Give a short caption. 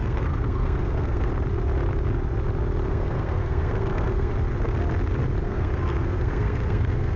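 Dirt bike's engine running steadily under way, with heavy wind rumble on the microphone.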